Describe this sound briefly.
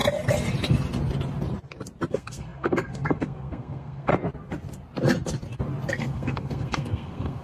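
Vinegar poured from a plastic bottle into a glass dispenser bottle, with scattered clicks and taps as the bottles and the pour-spout lid are handled on the counter.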